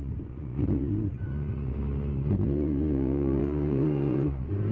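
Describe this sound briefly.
Yamaha YXZ1000R's three-cylinder engine working hard on a steep rocky hill climb, its revs rising and falling repeatedly as the throttle is worked.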